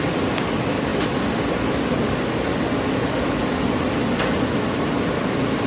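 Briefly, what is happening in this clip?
Steady rumble and hum of a New York City subway car running, heard from inside the car.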